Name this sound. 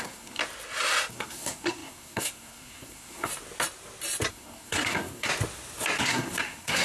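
water, knife chopping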